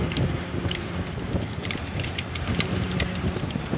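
Engine and road noise of a moving vehicle heard from inside it, with wind on the microphone and frequent small clicks and rattles.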